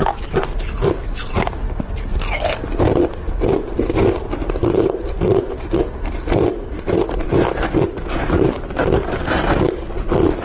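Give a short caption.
Crushed ice being bitten and chewed close to the microphone.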